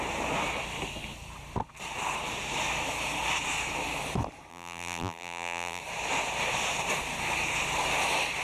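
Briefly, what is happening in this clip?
Fire hose nozzle spraying water into a burning car, a steady rush of water splattering on the car body and cabin; the noise dips briefly a few times.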